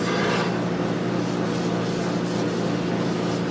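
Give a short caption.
A rag rubbing mineral oil into a walnut and maple cutting board, a soft scrubbing over a steady low hum.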